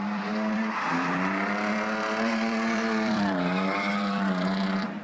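Mercedes-Benz 190E (W201) drifting: the engine revs up and is held high, its pitch dipping briefly twice, with tyre squeal over it. The sound cuts off shortly before the end.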